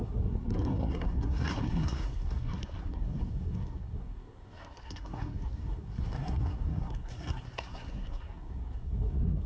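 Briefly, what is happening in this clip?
Wind buffeting the microphone in a steady low rumble over lake water, with a few brief splashes from a hooked blue catfish thrashing at the surface beside the boat.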